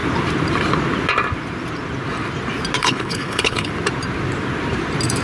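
A few light metallic clicks and clinks as a Primus 2243 gas stove burner is handled and fitted onto its gas canister.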